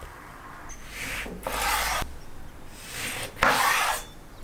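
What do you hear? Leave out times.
Kitchen knife cutting through oranges on a wooden cutting board.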